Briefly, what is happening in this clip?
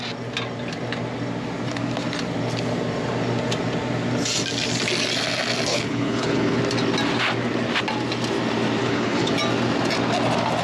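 Steady low machine hum, with knocks and scrapes from an aluminium extension ladder being handled and climbed.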